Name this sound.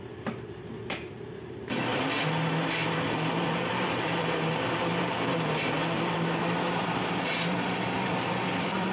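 blender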